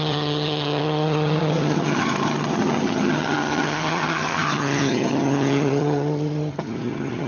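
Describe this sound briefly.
Mitsubishi Lancer Evolution rally car's turbocharged four-cylinder engine running hard at high, steady revs.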